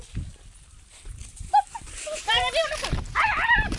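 Puppy whining and yelping in high, wavering cries that grow louder and more frequent over the last two seconds.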